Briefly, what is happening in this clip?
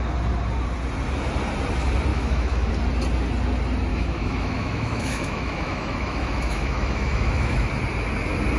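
Vehicles running, with a steady rumble and noise.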